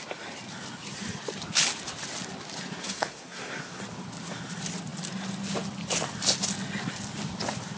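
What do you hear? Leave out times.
Footsteps and rustling on dry grass and fallen leaves, making irregular sharp taps.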